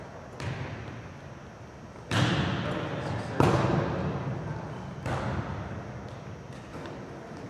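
A volleyball being served and passed in a gymnasium: about five sharp slaps of hands and forearms on the ball, one every one to two seconds, each echoing off the hall's walls. The hit about three and a half seconds in is the loudest.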